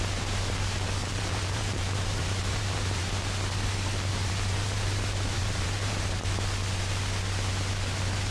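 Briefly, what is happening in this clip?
Steady hiss and low hum of an old 1940 film soundtrack, with a few faint clicks.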